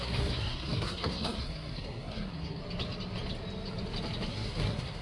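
Busy market street traffic noise: motorcycle and scooter engines running at idle, with scattered small clicks and knocks over a steady low rumble.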